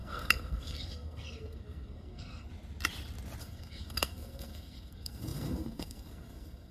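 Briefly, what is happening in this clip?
Hand pruning shears snipping through rose stems.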